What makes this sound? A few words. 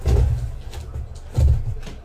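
cardboard box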